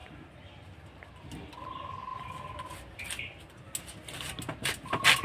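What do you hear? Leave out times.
Cauliflower being broken apart and sliced on a boti, the curved floor-mounted kitchen blade.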